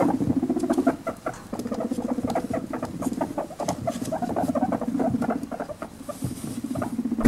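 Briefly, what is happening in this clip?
Guinea pig rumble strutting.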